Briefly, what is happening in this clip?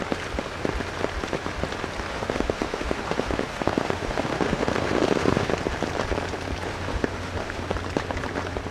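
Rain falling on leaves and pavement.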